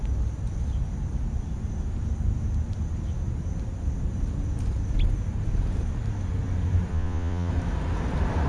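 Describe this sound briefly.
Outdoor ambience.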